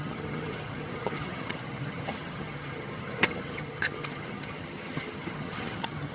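Steady low background hum with a few short, sharp clicks scattered through it.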